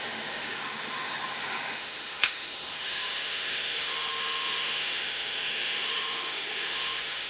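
Ultenic U10 cordless stick vacuum's 250 W brushless motor running steadily with a thin whine. A single sharp click comes about two seconds in, and the running sound grows louder just after it and stays so.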